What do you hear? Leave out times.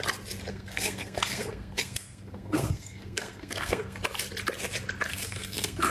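A Labrador retriever biting and chewing watermelon flesh and rind: a rapid, irregular run of wet crunches and smacks, over a low steady hum.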